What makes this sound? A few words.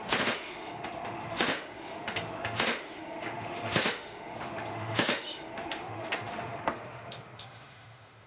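submachine gun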